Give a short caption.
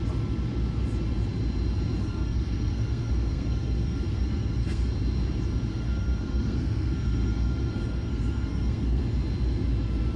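Steady cabin noise of a Boeing 737-800 heard from inside the cabin: a loud, even rumble of airflow and CFM56-7B engines, with faint engine tones drifting slowly in pitch.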